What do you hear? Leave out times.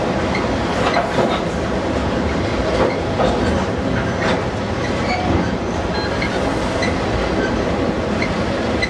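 A CSX freight train passing close by.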